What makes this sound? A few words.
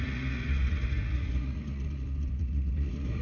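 snowmobile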